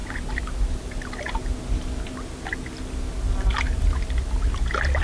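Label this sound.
water lapping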